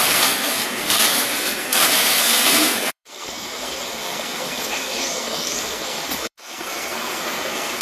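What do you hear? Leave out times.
Shallow creek running over stones, a steady babble of water broken by several abrupt cuts.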